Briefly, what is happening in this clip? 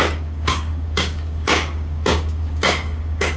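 Ice on paving being chipped by hand with a small tool.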